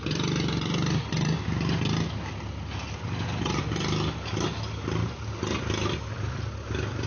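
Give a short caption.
Mahindra tractor's diesel engine idling.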